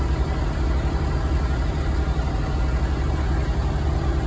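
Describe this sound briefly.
Tractor diesel engine running steadily while the tractor drives downhill, heard from the driver's seat.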